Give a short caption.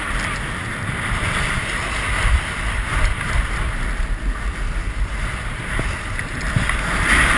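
Skis hissing as they slide and carve over snow.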